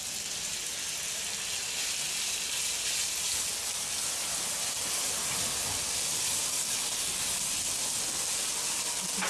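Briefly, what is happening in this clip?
Raw turkey meat sizzling on a hot gas-grill griddle plate, the frying hiss building and growing louder as the meat goes down and is spread out.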